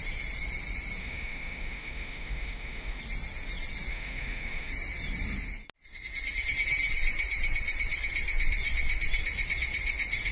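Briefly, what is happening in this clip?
Insects trilling steadily in a high pitch, with a fast pulsing texture.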